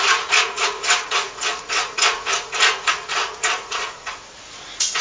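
A screw being turned by hand through a steel leg and bracket into the welded nut of a stainless-steel fire bowl: a run of short metallic scrapes and clicks, about three or four a second, with the thin steel shell ringing faintly. The scrapes fade out about four seconds in, and one more click comes near the end.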